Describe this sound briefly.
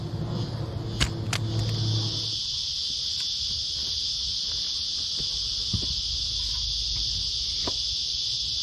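A loud, steady, high-pitched insect drone fills the bush.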